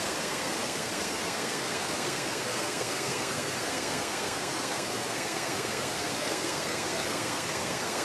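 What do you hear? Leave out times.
Mountain river water rushing over rocks and boulders in a gorge, a steady noise.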